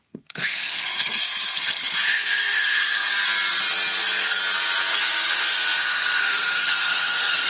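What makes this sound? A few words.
angle grinder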